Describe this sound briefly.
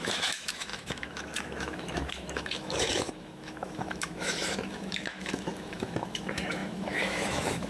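Close-miked eating: slurping noodles and soup from a wooden spoon, with chewing and many small wet mouth clicks over a steady low hum.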